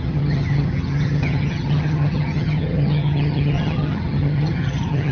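Many birds chirping together in short, quick calls scattered throughout, over a steady low rumble.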